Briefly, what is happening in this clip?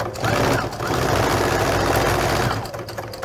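Domestic electric sewing machine stitching a seam through pinned cotton quilt pieces.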